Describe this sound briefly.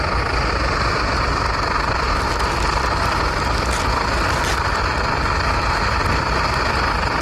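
Portable canister gas stove burner running at full flame under a pot, a steady rushing noise that holds an even level throughout.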